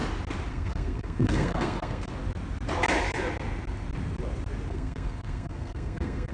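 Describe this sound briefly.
Squash ball being struck during a rally.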